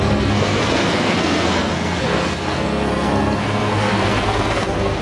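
Steady, loud rushing noise of an aircraft engine, with a low hum underneath.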